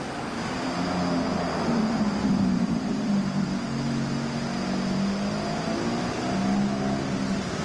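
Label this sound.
road traffic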